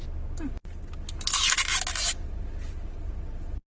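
A person biting into a Martinelli's apple juice bottle: one crisp crunch about one and a half seconds in, lasting under a second, the bite that is said to sound like biting into an apple. A steady low hum runs underneath.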